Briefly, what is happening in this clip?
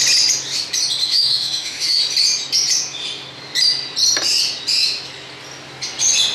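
A cage full of lovebirds chattering: a dense run of shrill chirps and squeaks coming in bursts with short lulls between.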